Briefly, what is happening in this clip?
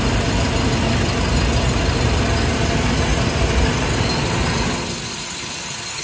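Steady low rumbling noise with no clear pitch, like a running engine or machinery.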